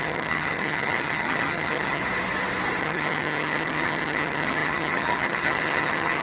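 Steady machinery running: a constant drone with several held tones, with a person's voice over it.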